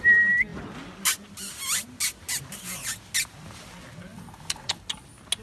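Husky puppy giving a short, high squeaky whine, followed by a quick run of short scratchy noises.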